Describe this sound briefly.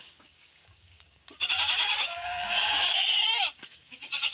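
Goats bleating.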